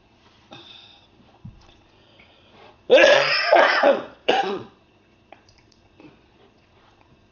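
A woman coughing hard into her hand: a loud fit of coughs about two and a half seconds in, then one short cough. It is a put-on cough, staged as a prank.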